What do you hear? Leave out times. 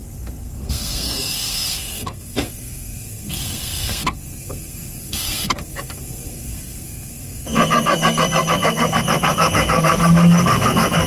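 A few light clicks and knocks as the valve seat machine's cutter is set over a valve guide in a John Deere 6068 cast iron cylinder head.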